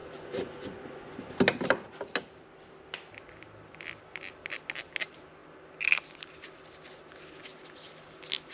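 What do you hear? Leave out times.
Clicks and metallic taps of hand tools as a Brembo brake caliper is refitted over a brake rotor and its bolts are turned with a ratchet.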